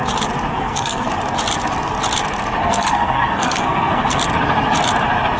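Two Great Western 4-6-0 steam locomotives, a Hall and a Castle, heard from afar hauling a passenger train: a steady roar with a regular exhaust beat about every two-thirds of a second.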